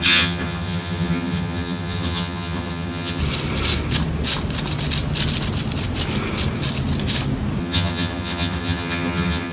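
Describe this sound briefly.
Spice shaker of garlic seasoning shaken in short rattling strokes, the grains rattling inside and pouring out.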